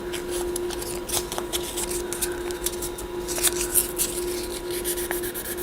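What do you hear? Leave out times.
Fine sandpaper rubbed by hand over an Albert-system clarinet's thumb rest: faint, irregular scratchy sanding strokes as the rest is ground down flush so it can't be felt under the thumb.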